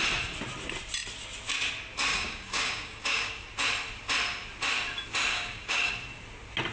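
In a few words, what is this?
hammer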